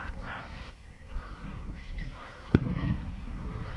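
A single sharp, distant bang about three-quarters of the way through, from a farm's bird-scare 'boomer' going off, over low background noise.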